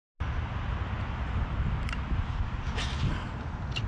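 Steady low outdoor rumble that starts abruptly after a brief silence, with three sharp clicks about a second apart near the middle and end.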